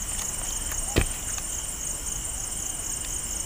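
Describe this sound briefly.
Crickets trilling steadily, a high even chorus of night insects.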